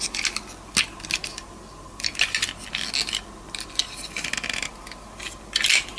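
Scattered small clicks and taps of a Gobots Puzzler component robot's parts being handled and snapped into place while combining the figure, the loudest click about five and a half seconds in.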